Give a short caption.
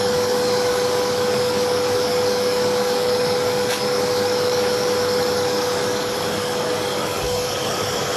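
Vacuum cleaner running steadily: an even rush of air with a constant mid-pitched whine from the motor.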